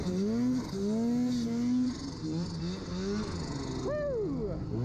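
Arctic Cat mountain snowmobile engine revving up and down repeatedly as the sled pushes through deep powder, with a sharp rev near four seconds in. A steady hiss runs under it and stops about four seconds in.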